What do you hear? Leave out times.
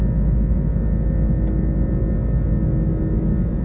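Airbus A330-200 cabin noise in flight, heard inside the cabin: a steady low rumble of engines and airflow, with a few steady engine tones humming above it.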